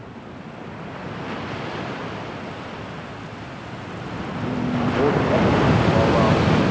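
Rushing of sea water and wind, swelling gradually to its loudest in the second half, with faint voices mixed in near the end.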